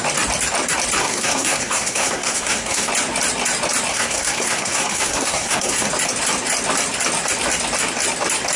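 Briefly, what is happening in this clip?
Fast, steady ticking of mechanical clocks running in a clock workshop.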